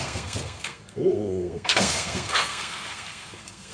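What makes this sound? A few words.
motorcycle engine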